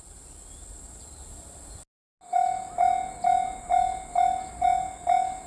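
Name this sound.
crossing bell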